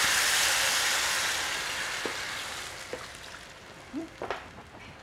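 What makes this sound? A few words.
sizzling pan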